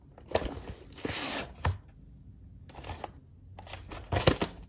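A VHS cassette handled in and slid out of its cardboard sleeve: card and plastic scraping and rustling in three bursts, with a few sharp clicks.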